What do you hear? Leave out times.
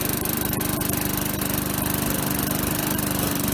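Briggs & Stratton single-cylinder four-stroke engine on an old Beuti-cut push mower running steadily, freshly revived with cleaned points and a newer carburettor.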